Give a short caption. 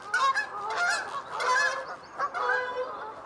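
Canada geese honking: rapid strings of loud, nasal honks from several birds, overlapping into a dense chorus for much of the time.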